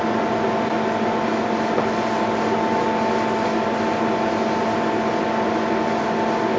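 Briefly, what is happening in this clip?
A steady hum made of several constant tones over a faint hiss, unchanging throughout.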